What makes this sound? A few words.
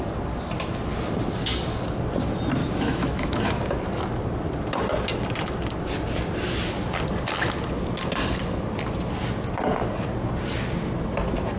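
plastic parts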